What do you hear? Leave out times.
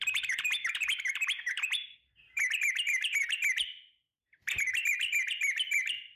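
Yellow-vented bulbul (trucukan) singing in long rapid runs of bubbly, chattering notes, broken by short pauses.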